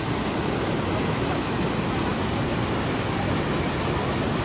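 Fast river water rushing and churning through a weir around a concrete bridge pier, a steady, unbroken rush of white water.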